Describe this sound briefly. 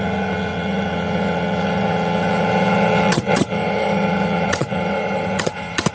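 Pneumatic nail gun firing nails into wooden chair backrest slats: about eight sharp shots, mostly in quick pairs.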